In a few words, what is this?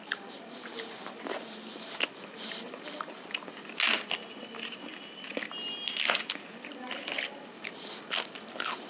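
papad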